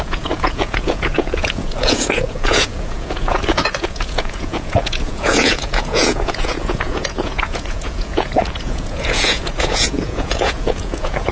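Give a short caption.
Close-miked, irregular chewing and mouth clicks from a person eating a mouthful of braised eggplant and rice with sour-spicy chicken giblets, along with a spoon scooping from a glass bowl.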